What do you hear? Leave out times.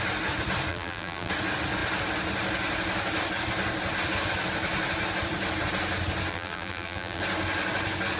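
Motorcycle engine idling steadily, an even, unbroken hum with no revving.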